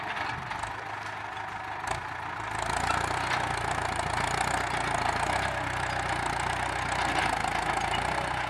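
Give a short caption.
Ford 6610 tractor's four-cylinder diesel engine running steadily while pulling a disc plough through dry, cloddy soil.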